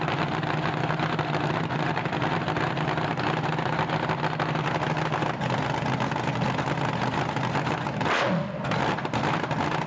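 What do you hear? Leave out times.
Blown 468 cubic-inch big-block Chevy V8 on methanol, with a 6-71 supercharger, running steadily and loud at idle through open stub headers, warming up after its first start following a full rebuild.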